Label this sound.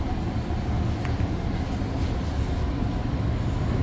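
train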